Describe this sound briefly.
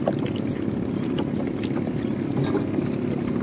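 Small boat on the river: a steady low rumble.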